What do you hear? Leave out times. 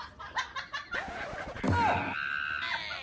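A white kitten meowing.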